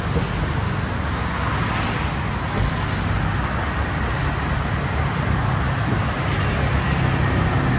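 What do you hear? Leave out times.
Street traffic: cars running past in a steady rumble and hiss.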